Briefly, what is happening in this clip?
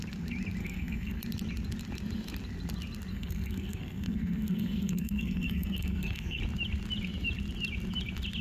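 Welcome mat burning on a charred stump, with scattered sharp crackles and pops from the fire.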